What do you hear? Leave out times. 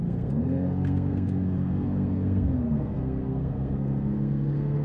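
Porsche sports car's engine heard from inside the cabin while being driven hard on a track. Its pitch climbs under acceleration, drops sharply at each gear change, and falls away several times when it slows.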